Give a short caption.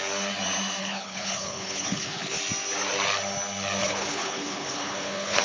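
Gaui X4 II electric RC helicopter in flight: a steady rotor drone with a motor whine, its pitch rising and falling again and again as it manoeuvres and passes by.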